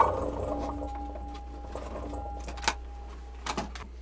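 Blueberries poured out of a plastic clamshell container into a stainless steel mixing bowl, pattering and rattling for about two and a half seconds while the bowl rings faintly. Two sharp clicks follow near the end.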